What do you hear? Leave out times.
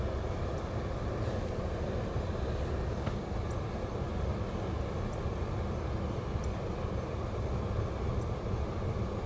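Steady low rumble of wind buffeting the boat-mounted camera microphone.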